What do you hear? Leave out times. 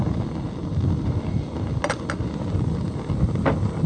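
Gusty wind rumbling on the microphone.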